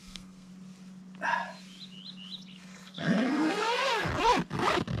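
A dog whining: a long wavering cry that rises and falls in pitch, starting about three seconds in and lasting about two seconds. A few short, high bird chirps come just before it.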